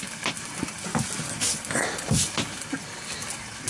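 Wood cooking fire crackling: scattered sharp pops, about two a second, over a faint steady hiss.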